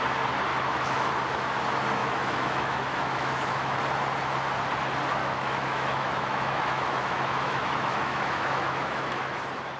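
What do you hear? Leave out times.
Jet airliner engines running: a steady, loud rumble with a low hum underneath.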